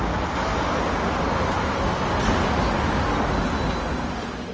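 Steady rumble of city road traffic, easing off near the end.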